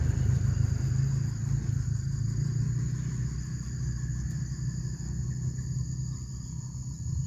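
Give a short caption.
Steady high-pitched insect trill.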